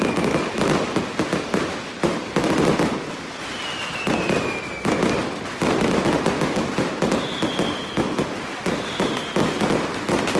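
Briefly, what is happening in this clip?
Fireworks and firecrackers going off in a dense, continuous crackle of bangs. Several short falling whistles sound over it.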